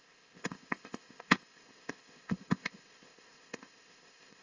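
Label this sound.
keyboard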